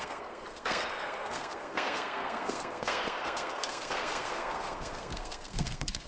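Footsteps crunching through snow, about one step a second, with a few heavy thumps near the end.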